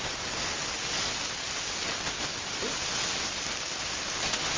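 Pork shank chops sizzling steadily in hot oil in a nonstick frying pan on medium-high heat as they are turned with a spatula, with a couple of small clicks near the end.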